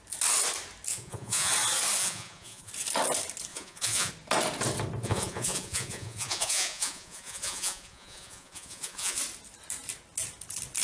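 Clear adhesive tape being pulled off its roll and pressed onto the glass of a mirror: several loud rasping pulls of about a second each, with many short crackles and clicks of the tape in between.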